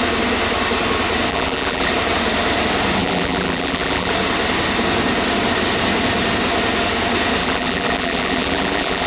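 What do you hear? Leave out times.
Band sawmill running steadily while sawing a sonokeling (Indian rosewood) log into slabs. A loud, even mechanical drone with several held tones.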